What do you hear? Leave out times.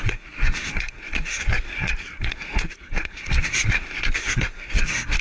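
A runner's footsteps on a gravel-topped lane, each stride jolting the body-worn camera.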